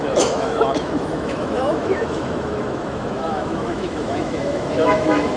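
Busy city intersection: road traffic running steadily while passing pedestrians talk, with a short pitched toot about five seconds in.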